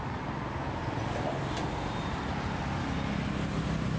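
Road traffic running by, with a vehicle engine growing louder toward the end as it comes close.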